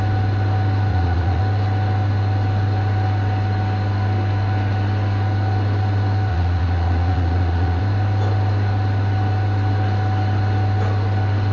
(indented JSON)
{
  "title": "Yerevan, Arménie - Using the lift",
  "date": "2018-09-02 11:40:00",
  "description": "Using the very old lifts of the Nairy 74 building. One is not working.",
  "latitude": "40.20",
  "longitude": "44.52",
  "altitude": "1169",
  "timezone": "Asia/Yerevan"
}